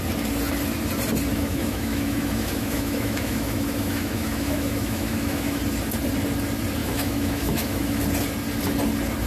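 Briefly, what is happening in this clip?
Kitchen knife tapping on a plastic cutting board in short irregular clicks as a raw white fish fillet is sliced thin for sashimi, over a steady machine hum.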